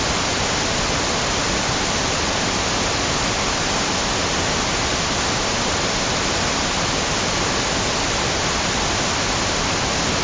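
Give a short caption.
TV static: a steady, unchanging hiss of noise, strongest in the high end.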